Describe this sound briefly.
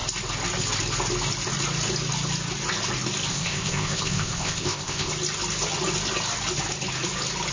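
Steady rushing of running water, with the scraping of a bait block rubbed on a hand-held metal grater over a steel bowl.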